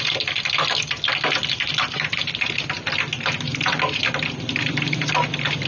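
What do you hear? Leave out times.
Hot cooking oil bubbling and crackling in a frying pan.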